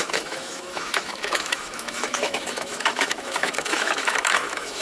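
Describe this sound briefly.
Scattered light clicks and knocks of a mini-split air handler being handled and fitted onto its wall bracket.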